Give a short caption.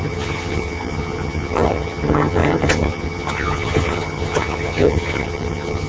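Plastic knocks and clatter of a plastic baby bath and buckets being handled and emptied of rinse water, with several sharp knocks spread through. A steady low hum runs underneath.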